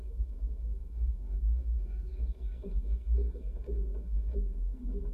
Lake Bebrusai, Lithuania, abandoned pontoon
Stalking through empty resort I found rusty, half broken pontoon bridge. contact microphones and geophone on metallic parts